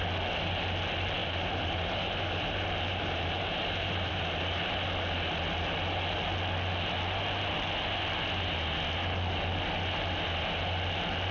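O&K RH120-E hydraulic mining shovel running under power with a steady, heavy low drone that does not let up.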